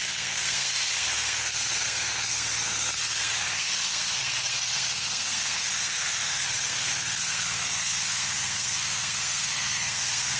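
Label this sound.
engine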